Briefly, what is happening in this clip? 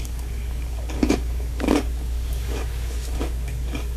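A person biting into and chewing small crunchy Hide and Seek mocha cookies.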